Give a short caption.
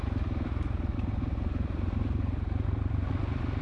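Dirt bike engine running continuously under way.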